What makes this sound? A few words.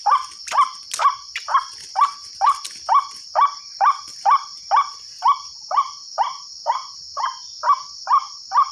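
waterhen call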